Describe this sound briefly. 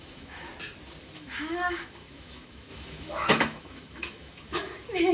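Eating at a table: metal spoons and forks clicking and scraping on plates and glasses.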